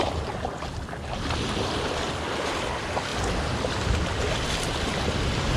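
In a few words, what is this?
surf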